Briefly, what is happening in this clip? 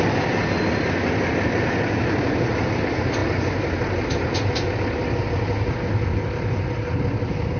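Heavy truck engine idling with a steady low rumble.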